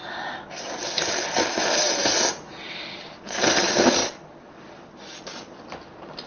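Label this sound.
noodle slurping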